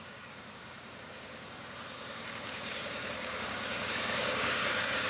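DE15 diesel snowplow locomotive approaching and drawing close: its engine drone and a broad rushing noise grow steadily louder, reaching their loudest near the end as it comes alongside.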